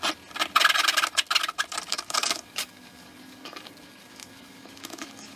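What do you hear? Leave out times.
A bare hacksaw blade sawing into an old inline fuel filter in three bursts of quick rasping strokes.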